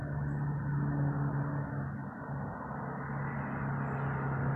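A steady, low engine hum with an unchanging pitch.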